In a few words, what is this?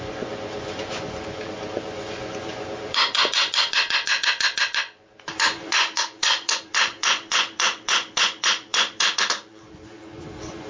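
hammer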